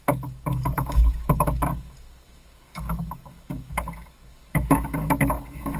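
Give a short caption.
A hooked red drum splashing and thrashing at the surface beside a kayak as it is landed, in two loud bouts of crackling splashes.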